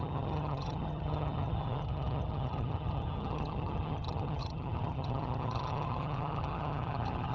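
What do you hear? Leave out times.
Touring motorcycle engine pulling steadily at road speed, with wind rushing over the microphone.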